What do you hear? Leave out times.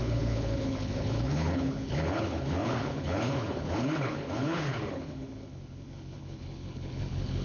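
1978 Yamaha XS1100E's air-cooled inline-four starting from cold on choke. It catches at once and runs at a steady fast idle.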